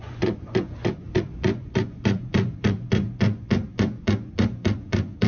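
Small body hammer tapping a car's steel body panel in a steady run of about three blows a second, working the metal around a dent held out by a stud-welding dent puller, over a low steady hum.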